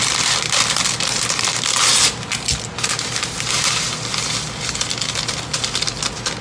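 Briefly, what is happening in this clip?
Instant oatmeal packets crinkling and rustling in the hands as they are torn open and emptied, with dry oats pouring into a glass blender jar, a steady run of crackles and rustles.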